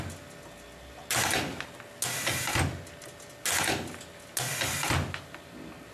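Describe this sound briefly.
Hustler hook winding machine cycling as it pulls 15 AWG copper wire around a core, one turn per cycle.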